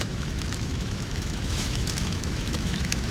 Braník woodland, a stormy night, rain and wind, Nad Údolím, Praha, Czechia - A stormy night. Wind and rain on crackly leaves.
Recorded from a continuous audio steam set up at this location in a low bush and left overnight until the following morning. After dark no birds sang. One plane passes overhead. The background drone is the area's constant traffic. The close sounds are rain drops falling on dead leaves and wind ruffling through the undergrowth. Despite the rain the leaves are very dry and crackly. The movements heard trace sharp gusts of wind at ground level.